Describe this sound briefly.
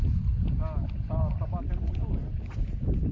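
Wind buffeting an outdoor microphone, a heavy low rumble throughout.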